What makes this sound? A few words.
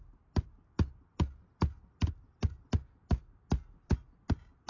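rubber mallet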